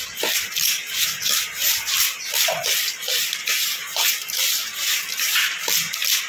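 Steel spoon stirring a dry pickle spice mix of red chilli powder and salt in a stainless steel bowl: quick, repeated gritty scraping strokes with light clinks of spoon against the bowl.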